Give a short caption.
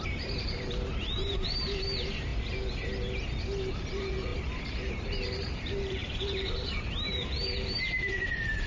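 Birds singing over a steady outdoor hiss.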